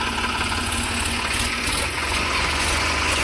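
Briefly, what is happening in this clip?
Diesel tractor engine running with a steady note.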